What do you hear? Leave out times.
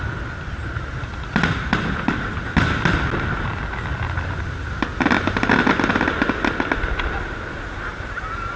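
Aerial firework shells bursting overhead in a series of sharp bangs, often two in quick succession.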